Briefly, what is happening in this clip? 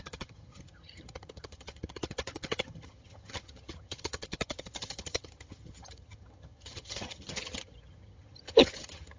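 Garden hoe chopping into grassy soil over and over to clear weeds, dull knocks and scrapes coming in bunches of strokes.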